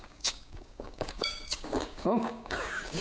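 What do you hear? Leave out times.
Close-miked chewing and biting of pickled Sichuan-pepper chicken feet: a steady run of wet crunches and sharp little clicks as skin and cartilage are bitten and chewed.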